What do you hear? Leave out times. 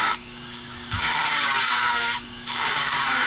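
Die grinder cutting poured aluminum filler in the EGR port of an Oldsmobile 350 cast iron cylinder head: a high whine whose pitch wavers up and down as it works.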